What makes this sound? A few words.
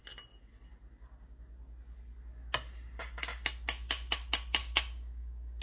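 mallet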